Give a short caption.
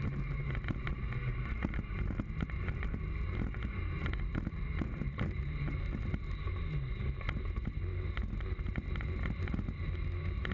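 Segway personal transporter riding over a rough dirt track, heard from a camera mounted on it: a steady low rumble with frequent small knocks and rattles, a steady high whine, and wind buffeting the microphone.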